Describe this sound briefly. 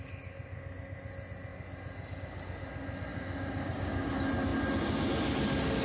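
Diesel-hauled passenger train approaching and passing at speed.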